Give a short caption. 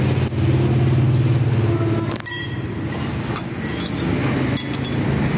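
Busy eatery background.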